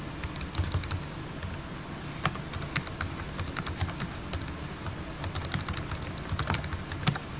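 Computer keyboard being typed on: a quiet, irregular run of quick key clicks as a login email and password are entered.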